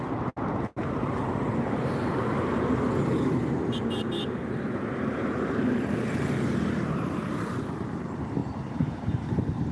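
Roadside highway traffic noise with wind on the microphone. A car passes close about five and a half seconds in, and three short high beeps sound about four seconds in. The sound drops out briefly twice near the start.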